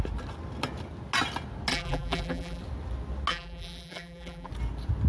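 Metal utensil clinking against a metal bowl and a plate while a grilled steak is moved onto the plate: a handful of sharp clinks, the loudest about three seconds in with a brief ring.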